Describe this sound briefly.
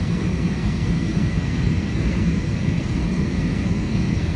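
Steady cabin noise inside an Airbus A320 descending on approach: the low rumble of engines and airflow, with a faint steady high tone above it.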